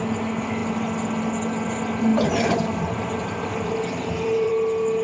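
Small portable concrete pump running with a steady mechanical drone and hum, with a sharp clunk about two seconds in and another at the very end.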